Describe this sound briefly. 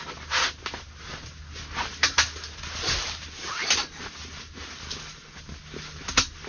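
Folding camp cot being put together.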